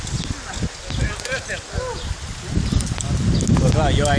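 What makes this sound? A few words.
voices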